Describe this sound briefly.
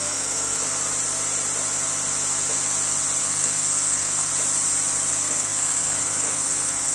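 Sculpfun diode laser engraver running a cutting job: a steady high-pitched hiss and hum from the machine, with faint steady whining tones as the stepper motors drive the laser head slowly across the workpiece.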